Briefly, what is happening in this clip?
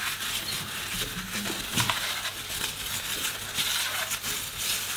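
Metal scraper shaving curls off a frozen fruit ice cream roll.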